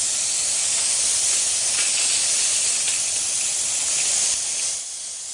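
A steady high-pitched hiss that falls away in two steps about four and a half seconds in, leaving a fainter hiss.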